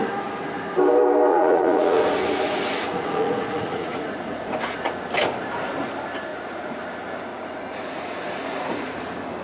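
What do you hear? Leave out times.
NJ Transit Multilevel passenger coaches rolling slowly past with steady wheel and rail noise.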